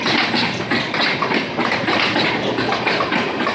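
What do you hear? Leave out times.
Freight train of oil tank cars rolling past close by: steel wheels clattering over rail joints.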